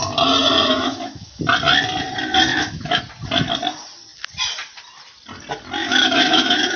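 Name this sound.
pig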